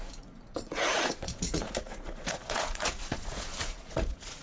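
Cardboard trading-card hobby box being slid across a textured mat and picked up: rubbing and scraping with scattered light knocks, the scraping strongest about a second in.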